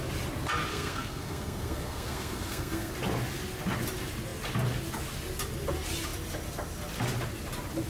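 A metal scraper scraping across a flat-top griddle to clear off bits of food, with irregular clacks and scrapes of metal on the steel plate over a steady low background rumble.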